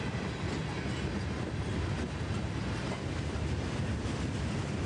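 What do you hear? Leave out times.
Freight train of loaded tank cars and boxcars rolling steadily past, steel wheels rumbling and clacking on the rails.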